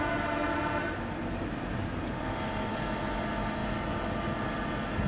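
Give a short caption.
Horns sounding long held notes in several pitches at once, over road noise from a moving car.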